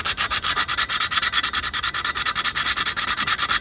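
Hand sanding of paint and rust on the tinplate body of a clockwork O gauge locomotive: rapid, even back-and-forth scratching strokes of abrasive on metal.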